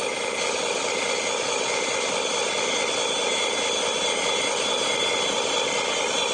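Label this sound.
RC truck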